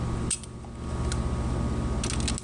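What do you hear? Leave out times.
Semi-automatic pistols clicking in a dry-fire drill, with hammers falling and actions working.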